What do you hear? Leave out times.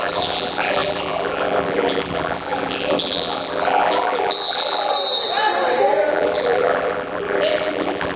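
Basketball being dribbled on a hardwood gym floor during live play, with players' voices echoing in the large hall and a couple of brief high-pitched squeaks.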